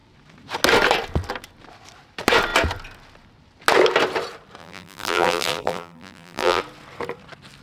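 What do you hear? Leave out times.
A Westinghouse Comet ceiling fan being smashed to pieces: about twenty sharp crashing blows, its plastic housing, light cover and blades cracking and breaking.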